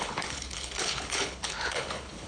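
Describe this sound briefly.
Plastic toy wrapper crinkling as it is unwrapped by hand.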